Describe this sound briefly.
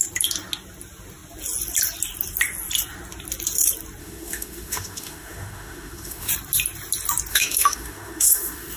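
Lemon wedges squeezed by hand over a basin of water, juice dripping and plopping into it in scattered faint drips.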